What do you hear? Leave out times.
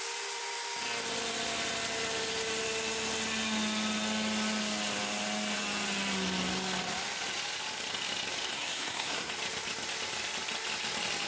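Small handheld electric chainsaw cutting through an OSB floor sheet.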